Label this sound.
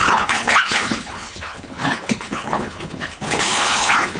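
dog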